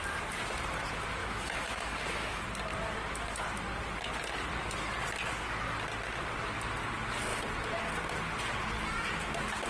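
Scattered small clicks and taps from a blender's universal motor being handled as its carbon brushes and armature are fitted back in, over a steady low background hum.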